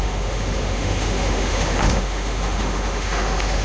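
A 1997 GMC box truck's 5.7-litre (350) gasoline V8 idling with a steady low rumble. A single knock comes about two seconds in.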